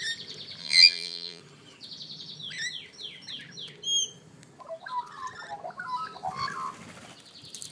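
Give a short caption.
A mixed group of Australian garden birds calling, with shrill rasping screeches and rapid chattering, repeated chirps coming in bouts.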